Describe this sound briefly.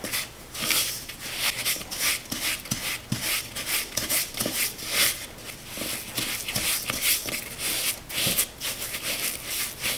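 Silicone spatula stirring and scraping butter and sugar against a plastic mixing bowl, a fast run of grainy scraping strokes.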